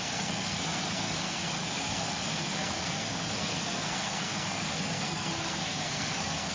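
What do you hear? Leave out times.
Modified pulling tractor's several supercharged V8 engines running, a loud, steady engine drone with no letup.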